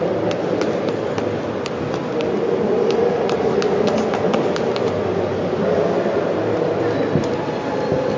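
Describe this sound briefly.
Indistinct crowd chatter, many voices at once filling a large hall.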